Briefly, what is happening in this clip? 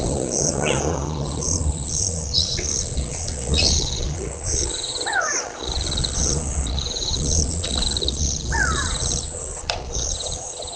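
Waterhole bush ambience.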